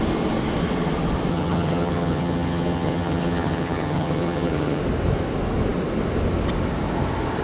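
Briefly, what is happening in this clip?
Steady city traffic rumble.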